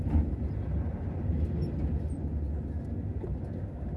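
Engine and tyre rumble heard from inside a vehicle's cab as it rolls over block paving and slows to a stop at a traffic light. The low rumble eases off somewhat in the second half.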